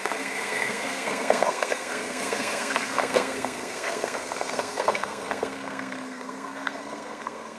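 BMW X5 SUV driving off over a gravel track: tyres crunching with many small stone pops and crackles, the engine running faintly underneath. It fades steadily as the car pulls away.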